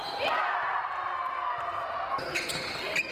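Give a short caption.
Basketball bouncing on an indoor court during play, with players' voices calling out, echoing in a large sports hall.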